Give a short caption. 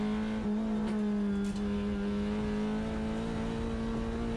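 A Honda D16A1 four-cylinder engine in a third-generation Civic, heard from inside the cabin while driven flat out.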